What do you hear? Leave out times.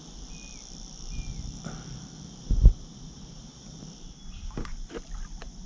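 Noisy miners calling.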